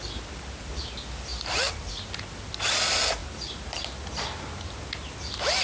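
Cordless drill-driver run briefly: a short whir of about half a second near the middle, with a couple of quicker trigger blips and small clicks and knocks from handling the tool.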